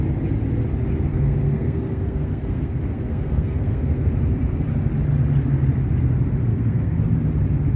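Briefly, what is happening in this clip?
Street traffic: cars and a motorbike driving past, a steady traffic noise with engines swelling and fading as vehicles go by.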